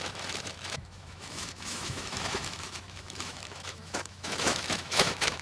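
Wood mulch being raked and spread over the ground: irregular crunching and scraping strokes mixed with footsteps, the loudest strokes near the end.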